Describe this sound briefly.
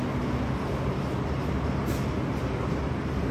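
Steady mechanical rumble and hiss of a sangak bakery's gas-fired oven and its extractor hood.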